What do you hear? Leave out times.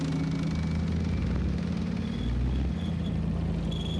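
Tracked armoured vehicles, Leopard 1 tanks and M113 carriers, driving past: heavy diesel engines running loudly, with the high squeal of the tracks coming and going.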